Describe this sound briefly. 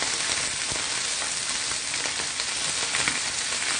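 Beltfish pieces shallow-frying in hot oil in a pan, a steady, even sizzle as they cook toward crispy.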